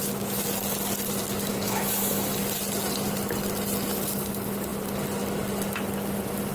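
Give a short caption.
Tempering of cumin, mustard seeds, red chili, curry leaves and garlic gently sizzling in a little oil on low heat in a stainless steel pressure cooker, with a wooden spatula stirring and knocking against the pot.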